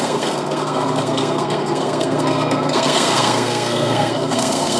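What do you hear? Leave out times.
Food processor motor running steadily while halved zucchini is fed down the chute and shredded by the grating disc: a steady low motor hum under a rough grating sound.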